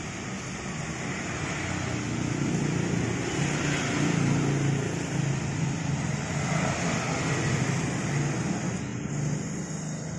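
A motor vehicle's engine running with a low drone, growing louder toward the middle and fading near the end.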